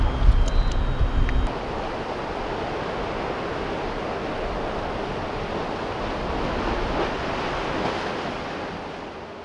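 Wind buffeting the microphone under the last words of speech, then a steady wash of surf and wind at the shore, fading out near the end.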